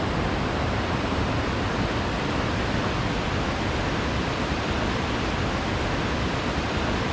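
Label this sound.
water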